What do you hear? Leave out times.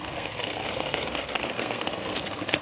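Small battery-powered DC motor of a homemade cardboard toy truck whirring steadily as it drives over concrete, its wheels and gearing rattling along.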